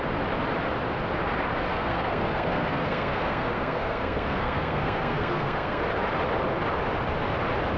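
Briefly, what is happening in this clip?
Jet airliner engines passing, a loud rushing roar that swells and shifts in pitch, with wind noise.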